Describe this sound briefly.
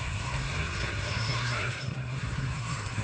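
Brushless electric motor and geared drivetrain of a 1/10-scale Axial RBX10 Ryft RC rock bouncer buzzing steadily as it crawls over rock, with scattered clicks and scrapes from the tyres and chassis on stone.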